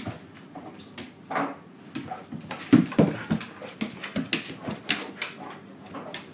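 Spitz-type dogs playing with new squeaky toys: a few short whimpering cries about one and three seconds in, amid scattered quick clicks and taps.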